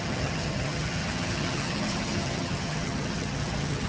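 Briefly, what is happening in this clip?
Steady rushing of water pouring over a waterfall.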